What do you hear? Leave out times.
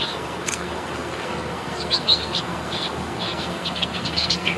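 Small birds chirping and twittering in scattered bursts over a faint, steady low drone from a distant DD56 diesel locomotive approaching.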